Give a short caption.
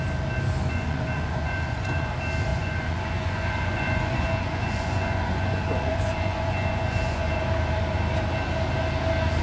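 Approaching diesel freight locomotives: a steady low engine rumble.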